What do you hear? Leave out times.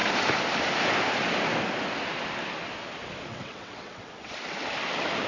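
Surf breaking on the beach.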